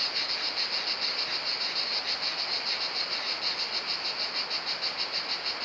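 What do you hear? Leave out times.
Insects chirping steadily in a continuous high-pitched pulsing trill.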